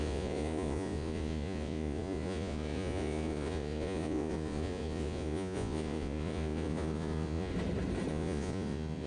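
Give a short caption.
Freight cars of a Canadian Pacific train rolling steadily past at close range, with the steel wheels rumbling and clattering on the rails.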